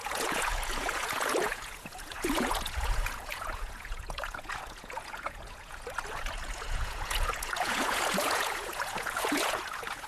lakewise, lakeside, lake sound - a few days in complete silence walking around. The track takes 7 minutes and takes you from watersounds to the silence of the forests. (Recorded with Zoom4HN).